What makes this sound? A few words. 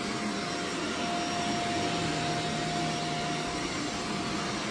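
carpet extractor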